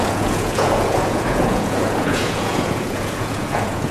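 Steady hiss-like background noise of a large hallway, with a few soft footsteps on a hard floor about a second and a half apart.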